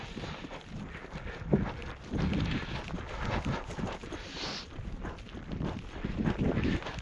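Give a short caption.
Hoofbeats of a ridden three-year-old gelding moving over dry grass and a dirt track: a run of irregular footfalls.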